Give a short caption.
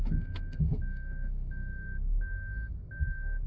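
A Toyota Crown's reverse-gear warning beeper sounds inside the cabin.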